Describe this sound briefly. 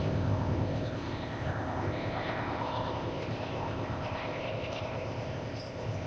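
KiwiRail diesel train approaching and passing.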